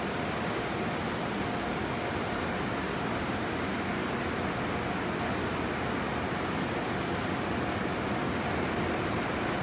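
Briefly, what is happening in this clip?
Water spraying from the arches of an automatic conveyor car wash tunnel onto a car, a loud steady rushing hiss with a faint steady tone from the equipment under it.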